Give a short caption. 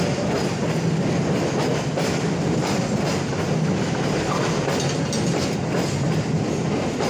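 Train of rail tank wagons rolling slowly past, their wheels clacking steadily over rail joints and points.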